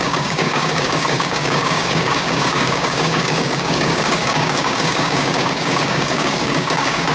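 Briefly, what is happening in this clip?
Coin counting and sorting machine running, with a continuous stream of coins clinking and rattling through it.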